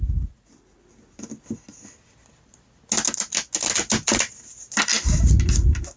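A deck of tarot cards being riffle-shuffled on a wooden table: a rapid run of card edges flicking past each other for about a second, midway through. Then a low rub as the two halves are pushed together on the tabletop.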